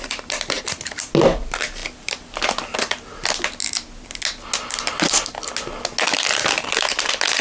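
Small clear plastic parts bag crinkling and crackling as it is handled and opened by hand, the crackles coming thicker and louder for the last couple of seconds.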